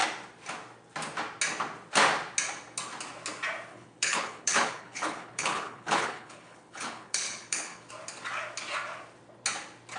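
Boiled yams and sweet potatoes being mashed in a cooking pot: a mashing utensil knocks and scrapes against the pot two to three times a second.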